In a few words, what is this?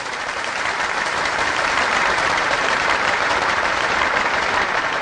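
applause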